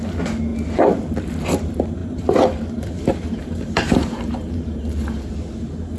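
Wooden spoon stirring and scraping couscous and cooked vegetables in a bowl, with a few sharp knocks of the spoon, the loudest about half a second in.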